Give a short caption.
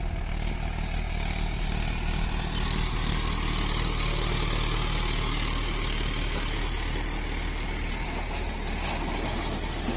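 Mahindra Arjun 555 DI tractor's four-cylinder diesel engine running steadily under load while it drives a Shaktiman rotavator, whose spinning blades churn and break up dry soil clods.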